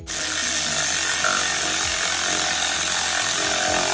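Power ratchet running steadily, spinning nuts down onto the exhaust manifold studs of a Detroit Diesel 8V71. It starts about a quarter second in and is loud and even, with a hissing edge.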